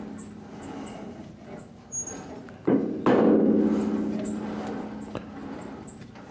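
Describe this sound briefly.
A hammer tapping the workpiece in a lathe's four-jaw chuck to nudge it true while it is dialed in with an indicator.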